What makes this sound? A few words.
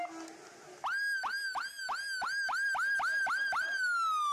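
police siren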